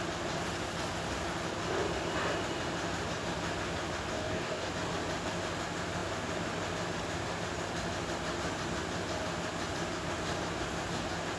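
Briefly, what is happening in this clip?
Steady low rumbling background noise with a faint low hum, even in level throughout.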